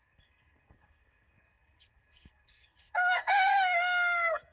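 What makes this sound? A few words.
rooster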